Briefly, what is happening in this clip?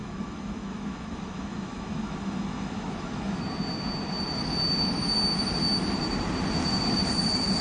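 Passenger carriages rolling past along a station platform.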